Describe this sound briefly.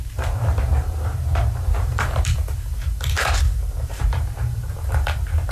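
A kitten batting the ball around a Catit circular trackball toy: a run of irregular plastic clicks and knocks as the ball is swatted and rattles along the track.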